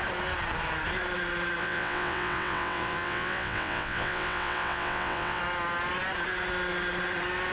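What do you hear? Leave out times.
Racing kart engine heard close up.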